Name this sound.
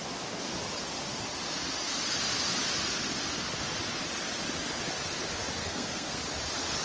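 ocean surf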